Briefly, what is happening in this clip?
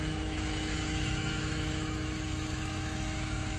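Bucket truck engines running steadily under a low rumble.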